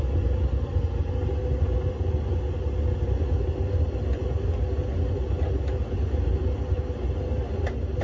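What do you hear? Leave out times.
Steady rumble and hiss in the cab of a 1975 Crown Metal Products propane-fired 24-inch gauge steam locomotive with its fire lit, with no exhaust beats.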